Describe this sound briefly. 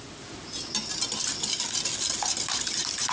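Wire whisk stirring a custard of egg, sugar and warm milk in a glass bowl, its wires ticking rapidly against the glass in several bursts.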